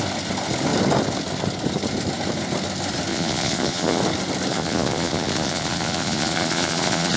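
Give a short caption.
Kubota rice combine harvester's engine running steadily as the machine cuts its way through standing rice, a steady low hum under a wide mechanical noise.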